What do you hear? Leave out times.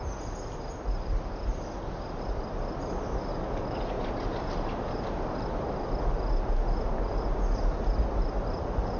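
Crickets chirping in a steady, even pulse over a constant low rush of distant road traffic, with a few brief low bumps.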